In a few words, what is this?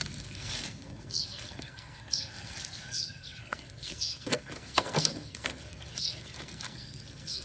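rooster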